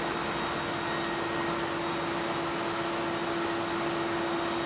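Ship's engine-room machinery noise: a steady, even roar of running machinery and ventilation with a steady mid-pitched tone running through it.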